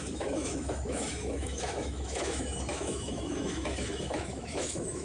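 Railway passenger coaches rolling past, their steel wheels running over the rail with a steady low rumble and repeated metallic clicks and clanks.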